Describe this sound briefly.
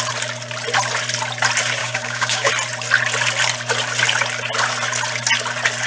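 Arno Lavete Intense Delicate (ML61) semi-automatic top-load washing machine agitating a duvet on its heavy wash program: steady churning and sloshing of water in the tub over the even hum of its motor.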